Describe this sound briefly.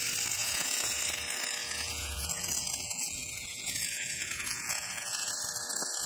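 Stick welder arc crackling and sizzling steadily as a half-inch steel grouser bar is welded onto a crawler track pad.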